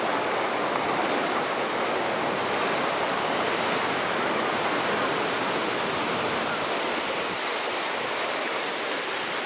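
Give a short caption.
Waterfall: water pouring over rock, a steady unbroken rush.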